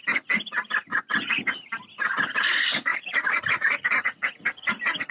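Domestic local (baladi) ducks quacking in a rapid, overlapping run of short calls.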